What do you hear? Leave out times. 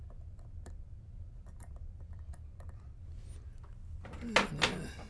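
A padlock and metal picking tools being handled, giving scattered small metallic clicks and taps over a steady low hum.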